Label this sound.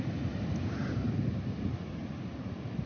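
wind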